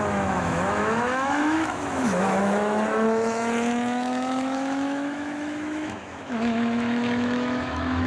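Lotus Evora 400's supercharged V6 launching hard with a loud exhaust, its note climbing through the revs alongside a second car. The pitch drops at an upshift about one and a half seconds in, then rises in a long pull before fading near the end as the cars draw away.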